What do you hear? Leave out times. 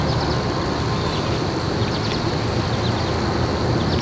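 Field ambience.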